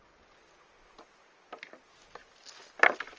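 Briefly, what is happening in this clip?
Several sharp knocks at uneven intervals.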